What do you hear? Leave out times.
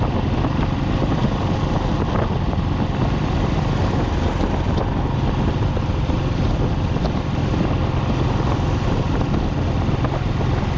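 Royal Enfield Classic's single-cylinder engine and exhaust running at a steady cruising speed, heard from the bike's own handlebars, with an even drone that does not change pitch.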